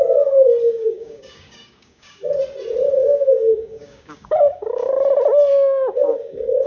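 Male collared dove giving its nest call: a series of about four low coos with short pauses between, the third the longest. It is the courtship call a male makes from the nest to call the female to it.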